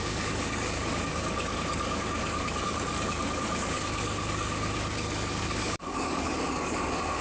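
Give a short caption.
ShaktiFarm multi-fan paddy thresher running steadily under load, driven by a Sonalika DI 42 RX tractor. The machine gives a constant high-pitched tone over the low run of the tractor's engine.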